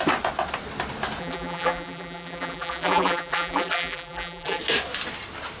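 Scattered clicks and taps of a person moving about and handling things, with one loud knock about three seconds in.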